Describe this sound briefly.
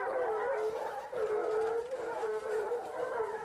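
A pack of Basset Bleu de Gascogne hounds baying in chorus, many voices overlapping, as they hunt hare on the scent line.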